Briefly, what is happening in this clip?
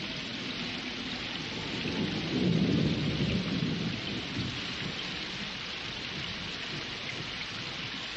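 Heavy rainstorm: steady pouring rain.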